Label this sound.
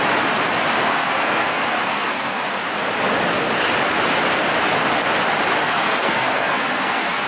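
ocean waves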